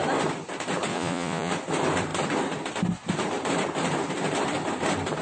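Steady rain falling, an even hiss throughout. A brief low note sounds about two and a half seconds in.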